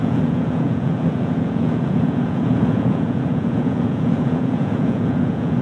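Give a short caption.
Cabin noise of a 2015 Smart ForTwo (453) cruising flat out on the motorway at about 155 km/h, near its top speed. The 999 cc three-cylinder petrol engine holds a steady low drone under continuous wind and tyre noise.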